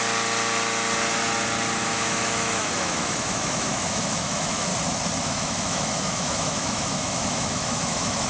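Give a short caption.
Engine-driven inflator fan running steadily, blowing air into a hot air balloon envelope.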